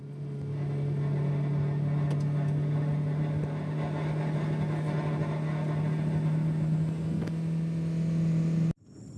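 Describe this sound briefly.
Car engine running at a steady pitch while driving, a constant drone.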